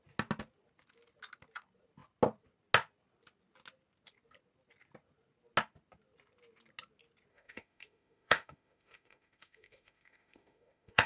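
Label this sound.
egg beating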